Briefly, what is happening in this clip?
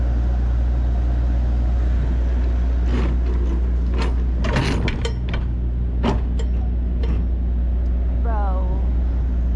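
Steady low hum of an idling diesel engine, with sharp metallic clinks and rattles from a lock and the trailer's door latch hardware being handled.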